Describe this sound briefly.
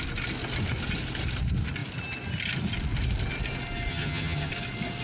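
Two-wheeled-axle driving carriage in motion behind a trotting pony: wheels and harness fittings rattling and clicking steadily over grass.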